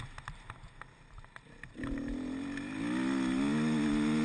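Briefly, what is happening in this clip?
Off-road motorcycle engine under throttle on a dirt track, its pitch wavering.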